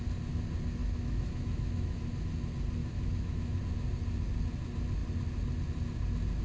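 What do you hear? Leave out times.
Steady low hum, even in level throughout, with a constant tone in it.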